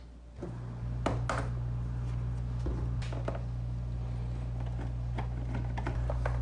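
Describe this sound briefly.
Hands handling and taking apart an Ableton Push 2 controller.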